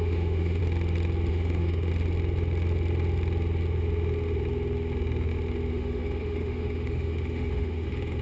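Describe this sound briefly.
1974 Cessna 172's four-cylinder piston engine and propeller droning steadily in cruise flight, heard inside the cockpit.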